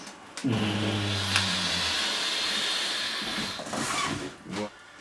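Cardboard scraping and sliding as a boxed RC crawler truck is drawn out of its box, a steady rough rubbing that lasts about three seconds and then stops.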